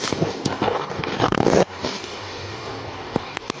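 Phone microphone rubbing and bumping against clothing and hands as the phone is handled. The scraping, crackling noise is loudest a little under two seconds in and cuts off suddenly. A few sharp clicks follow near the end.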